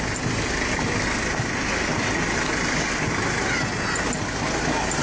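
Engine of a small fire-brigade pump truck running steadily as the truck rolls slowly past at close range.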